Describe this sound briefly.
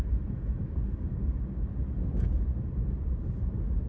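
Steady low road rumble inside a moving car's cabin, from tyres and engine at cruising speed.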